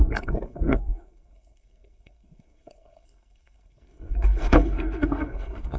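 Water splashing and sloshing over a spearfisher's action camera at the choppy sea surface, then a quiet, muffled stretch of about three seconds with the camera under water, and loud churning water again from about four seconds in.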